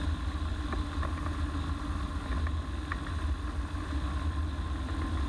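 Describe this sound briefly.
Microlight trike's engine and pusher propeller running steadily as the aircraft rolls along the runway: a constant deep drone with a thin, steady higher whine and no change in speed.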